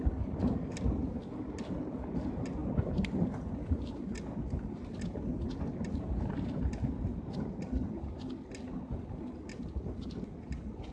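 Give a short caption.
Riding a bicycle on wet asphalt: wind buffets the microphone with a steady rumble, the tyres hiss on the wet road surface, and irregular sharp clicks and rattles come through.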